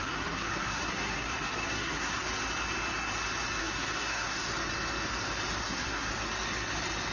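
Two robot vacuums, an iRobot Roomba 690 and a Lubluelu, running together: a steady whir of their vacuum motors and brushes, with a faint high whine.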